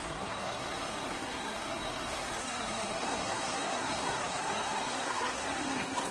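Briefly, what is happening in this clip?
Automated side-loader garbage truck emptying a plastic recycling cart: diesel engine and hydraulic lift arm running steadily, with the cart knocking repeatedly against the arm and hopper as it is dumped and set down, and short air-brake hisses.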